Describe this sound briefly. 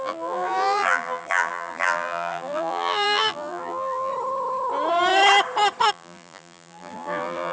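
A flock of chickens clucking and squawking almost without pause, many calls overlapping, with a rooster crowing among them.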